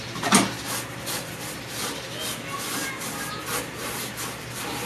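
Short rubbing strokes, about two a second, from hand work on a speaker cabinet, with one sharper knock about half a second in.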